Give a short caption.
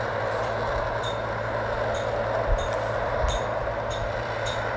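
F-35B in hover, its F135 jet engine and shaft-driven lift fan giving a steady jet roar, with a few faint low thumps.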